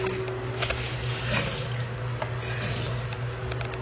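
Water from a two-handle bathroom faucet running into a vanity sink in short spurts, about one and a half seconds in and again near the three-second mark, as the taps are tested, with a few small clicks between.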